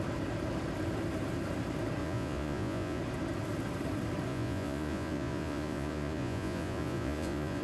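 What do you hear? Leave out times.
Steady rushing noise of a gas stove burner heating a wok of beef in broth.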